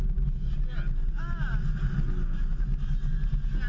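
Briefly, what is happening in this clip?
Car engine heard from inside the cabin, its pitch rising several times as the car accelerates, over a steady low road rumble.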